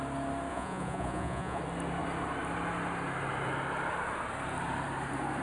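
A vehicle engine running steadily with a low hum, and a broader rush of noise swelling up through the middle and easing off near the end.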